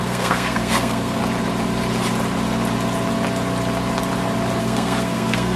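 A steady low mechanical hum made of several held tones, like a motor running, with a couple of faint crunching steps near the start.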